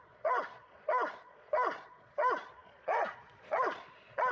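Doberman barking in a steady, even rhythm, about one and a half barks a second, eight barks in all: the sustained bark of a protection dog working the decoy.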